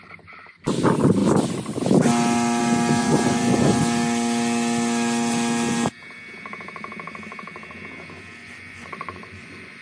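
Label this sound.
electric motor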